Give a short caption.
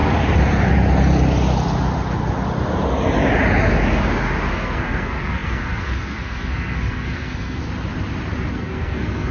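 Road traffic.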